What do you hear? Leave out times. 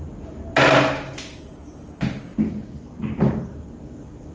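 Whiteboard marker knocking and tapping against the board while writing.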